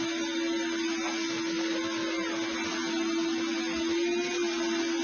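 Craftsman 5.5 HP shop vac running: a steady motor whine over a hiss of air, its pitch lifting slightly about three and a half seconds in.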